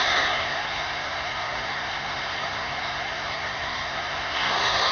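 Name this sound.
hot air brush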